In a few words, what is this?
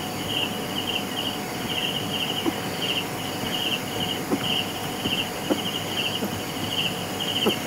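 insect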